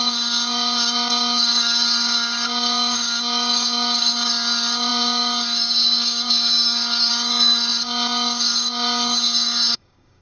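Scroll saw running and cutting olive wood: a steady buzzing hum over a high hiss. It cuts off abruptly near the end.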